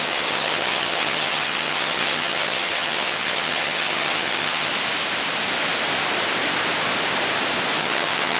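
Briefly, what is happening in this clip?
Mountain stream rushing through a narrow rock gorge: a loud, steady rush of white water.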